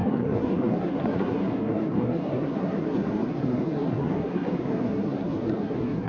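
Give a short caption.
Jet engines of a Boeing 737 heard from inside the cabin on the landing rollout.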